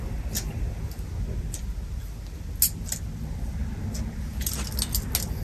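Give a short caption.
Thinning shears snipping through hair, short crisp snips coming intermittently and sometimes in quick runs, as weight is cut out of the hair behind the ears.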